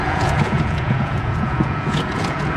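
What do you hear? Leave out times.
Steady low rumble of road traffic, with scattered small clicks and knocks as fish are shifted about in a plastic cooler.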